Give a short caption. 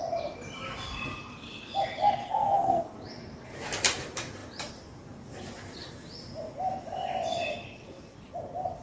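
A dove cooing: four phrases, each a few short notes running into a longer coo.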